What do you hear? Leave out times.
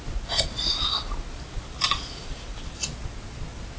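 A page of a large-format hardcover book being turned.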